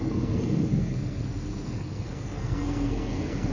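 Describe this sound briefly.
Regional multiple-unit passenger train running past close by along the platform: a steady rumble of wheels on rail with a faint steady hum from its drive.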